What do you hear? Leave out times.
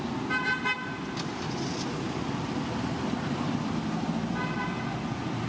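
Steady traffic noise from passing road vehicles.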